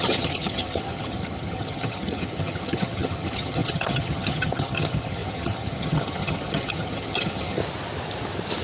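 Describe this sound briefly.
Fingers digging and scraping in loose soil and dry leaf litter around a sapling's roots, with irregular crunches and crackles.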